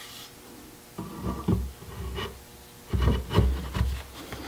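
100-grit sandpaper rubbed by hand over the metal tang set into a shotgun buttstock, in two short spells of strokes, taking the metal down a few thousandths to sit flush with the wood.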